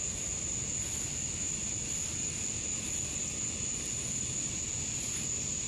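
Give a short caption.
Evening insect chorus.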